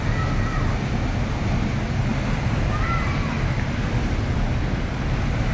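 Steady rushing of a tall waterfall pouring into its plunge pool. A few short, faint calls rise above the water about half a second in, around three seconds in, and near the end.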